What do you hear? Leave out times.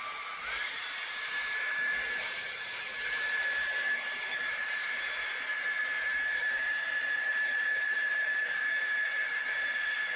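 A handheld hair dryer blowing on its cold setting, a steady rush of air with a motor whine.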